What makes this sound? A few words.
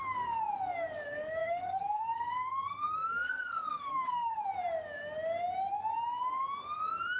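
siren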